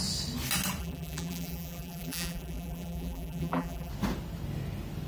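Metal spoon and slotted spatula clinking against a small stainless steel saucepan while stirring food in it, a few scattered sharp clicks with the loudest about two seconds in.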